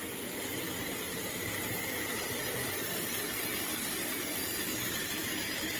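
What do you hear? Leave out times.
H0-scale model freight train rolling past: a steady rattling rumble of many small wagon wheels running over model track.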